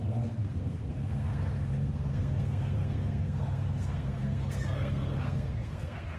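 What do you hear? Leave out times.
Ford Falcon XB's engine running, idling with several throttle blips that raise the revs and let them fall back, as the car starts to pull away.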